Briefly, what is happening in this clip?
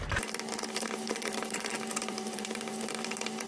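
Food-prep handling sounds over several cuts: many light clicks and knocks of utensils against a ceramic bowl, ending with a wooden spatula mixing thick Greek yogurt with blueberries in the bowl. A steady low hum runs under two of the stretches.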